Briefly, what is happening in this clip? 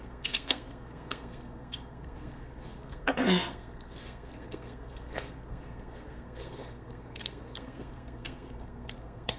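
Close-miked eating of corn on the cob: crisp bites into the kernels and wet chewing and mouth clicks, in scattered short snaps.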